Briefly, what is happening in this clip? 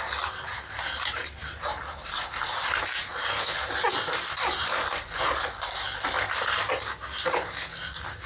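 Pit bull puppies nursing.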